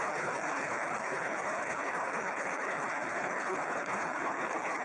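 Steady rushing of a large waterfall, Victoria Falls: the Zambezi pouring over the cliff edge into the gorge.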